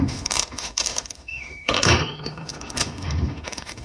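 Scissors cutting open a foil trading-card booster pack, the foil wrapper crinkling and crackling as it is handled. The loudest sound is a sharp crackle about two seconds in.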